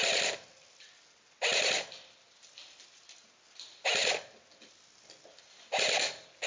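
Airsoft electric rifle firing short automatic bursts, each a rapid clatter of shots about half a second long. Four bursts, irregularly spaced, with a fifth starting at the very end.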